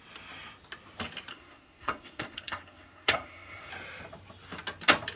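Scattered plastic clicks and knocks from the drive and laser deck of a Technics 5-disc CD changer being worked loose from its retaining clips by hand, with faint scraping between them. A quick run of louder clicks comes near the end.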